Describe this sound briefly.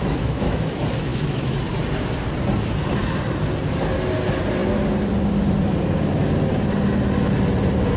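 Kintetsu electric commuter train pulling out of the station.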